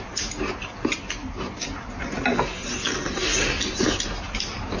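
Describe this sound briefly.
Close-miked eating sounds: noodles being slurped from a bowl of soup and chewed, in short irregular bursts.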